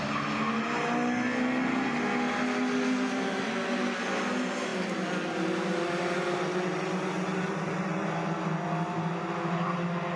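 Engines of a pack of racing pickup trucks running hard as they pass, several engine notes overlapping and gliding up and down in pitch.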